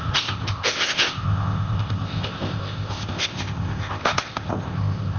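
Scattered light clicks and scrapes of hands handling a laptop's bare palm rest and keyboard assembly, over a steady low room hum.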